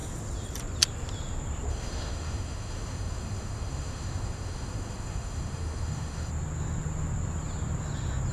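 A steady high-pitched insect drone over a low rumble, with one sharp click about a second in.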